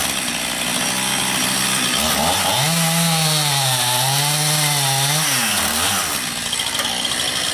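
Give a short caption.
Chainsaw cutting into a locust tree's trunk, its engine pitch dipping and climbing again and again as the chain bogs in the cut and recovers.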